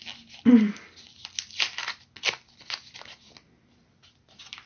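A small paper packet is torn open by hand, making a run of sharp paper crinkles and crackles. A brief voiced murmur comes a little under a second in.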